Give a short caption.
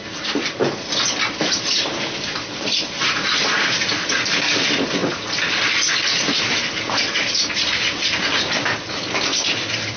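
Two-week-old Border Collie puppies making soft squeaks and whimpers, with scattered scratchy rustling as their paws scrabble on the bedding while they crawl and nurse.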